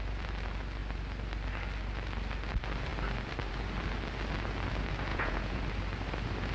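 Steady hiss and crackle of an early sound-film soundtrack, with a low hum underneath and a couple of sharp clicks about two and a half seconds in.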